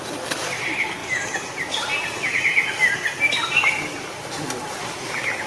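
A string of short, high chirping calls over outdoor background noise, most of them between about one and four seconds in, with a few faint clicks.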